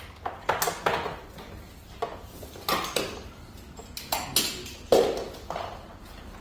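Irregular clicks, knocks and short metallic pings of a scoop stretcher being handled and adjusted for length on the floor.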